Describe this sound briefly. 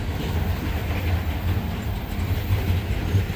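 Freight train of flatcars carrying waste containers rolling past: a steady low rumble with the clickety-clack of steel wheels over the rail joints.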